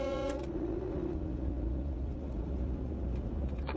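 A vehicle horn sounds and cuts off about half a second in, leaving the steady drone of the truck's engine and road noise. A second horn blast starts just under a second before the end.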